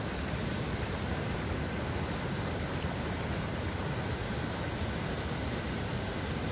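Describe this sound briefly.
Floodwater rushing.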